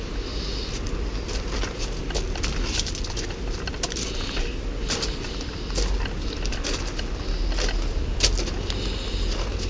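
Footsteps crunching on a gravel path, with scattered sharp clicks over a steady low rumble.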